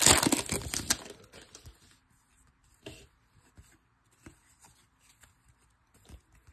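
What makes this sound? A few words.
card pack wrapper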